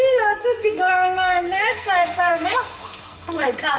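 A person's high-pitched voice making several drawn-out wordless cries that rise and fall in pitch.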